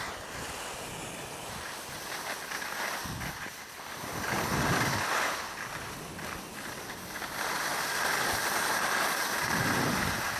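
Wind rushing over the microphone of a skier filming on the move, mixed with skis hissing and scraping over packed snow. It rises and falls in loudness, swelling about four and a half seconds in and again for a few seconds near the end.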